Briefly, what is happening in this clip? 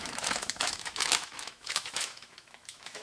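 Plastic zip-top bags crinkling as sliced cucumbers, chopped onions and diced peppers are shaken out of them into a large bowl, in three long stretches with quieter rustling between.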